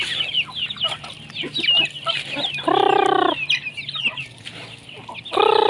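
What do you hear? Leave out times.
Flock of free-range native chickens, with constant high peeping and chirping throughout.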